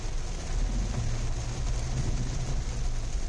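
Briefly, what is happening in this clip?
Loud, steady rumble of a vehicle being driven in the rain: road, wind and rain noise.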